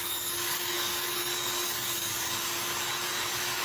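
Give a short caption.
Electric power saw cutting aluminium chequer plate.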